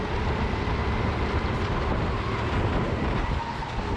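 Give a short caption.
Onboard sound of a Sodi RT8 rental kart's engine running hard. Its pitch rises as it speeds up and falls as it slows for corners.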